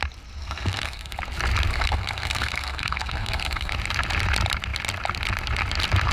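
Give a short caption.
Heavy rain hitting the camera as dense, constant crackling clicks while riding a motorcycle, over a steady hiss of wind and wet road spray and a low rumble underneath.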